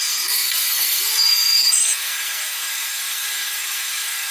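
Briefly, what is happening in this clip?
Plustek OpticFilm 120 film scanner running a scan, its motors drawing the film holder in and moving it through. The motor whine steps between several steady pitches.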